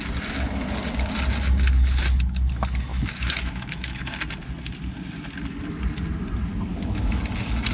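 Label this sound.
vehicle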